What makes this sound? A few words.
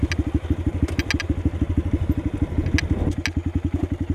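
motorcycle engine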